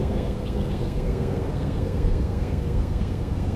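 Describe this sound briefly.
Electric trolling motor running steadily on a small fishing boat.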